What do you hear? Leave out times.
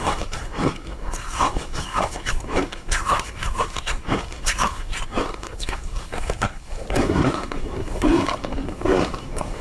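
Crunching and chewing of a frozen ice block coated in matcha powder, with a dense, continuous run of crackly bites.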